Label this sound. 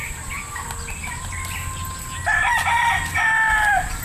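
rooster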